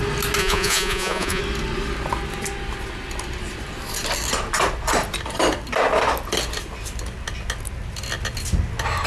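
Light metal clicks and clinks as steel-backed main bearing shells are snapped into the engine's main bearing caps by hand: two sharp clicks about half a second and half a second in, then a cluster of clinks around the middle.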